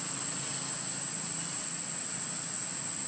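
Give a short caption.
Steady outdoor background noise: an even hiss with a constant high-pitched whine and a faint low hum underneath, unchanging throughout.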